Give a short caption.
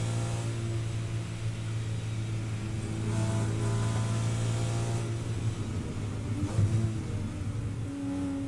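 Porsche Cayman 981's naturally aspirated flat-six race engine heard from inside the cockpit. It eases in pitch.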